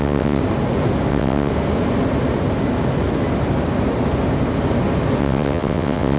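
Steady drone inside a truck cab cruising at motorway speed: engine and road noise with no change in pace.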